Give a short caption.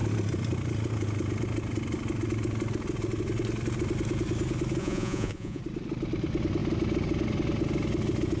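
Dirt bike engine running under way on a trail, heard close up from the rider's own bike.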